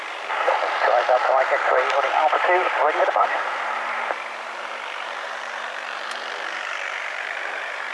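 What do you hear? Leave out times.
Air traffic control radio on an airband scanner.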